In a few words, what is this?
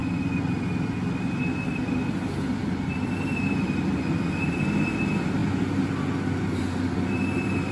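truck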